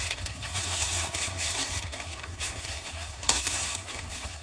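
Soft rustling of a thin paper napkin as its plies are peeled apart by hand, over a steady low hum.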